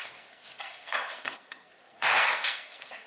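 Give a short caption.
Hard plastic headlight parts knocking and clicking as the chrome reflector trim and projector assembly are handled and fitted into the headlight housing by hand: a handful of sharp knocks.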